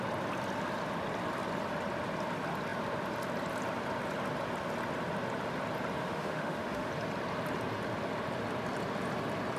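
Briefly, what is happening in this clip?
Mountain river water rushing steadily over rocks.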